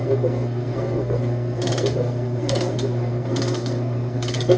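Ammco 7-inch metal shaper running with a steady motor hum, its ram stroking back and forth. From about one and a half seconds in, the lathe-bit cutter scrapes through the steel on four forward strokes in a row, each a short hiss about once a second, taking a roughly ten-thousandths chip.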